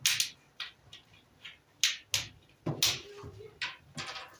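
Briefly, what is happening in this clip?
Electric sandwich toaster hissing and sizzling as a toast cooks.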